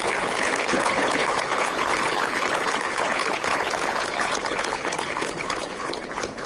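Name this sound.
applause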